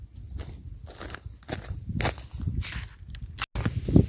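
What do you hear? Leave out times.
Irregular footsteps of a person walking on dry, stubbly field soil, over a low rumble of wind and handling on the microphone.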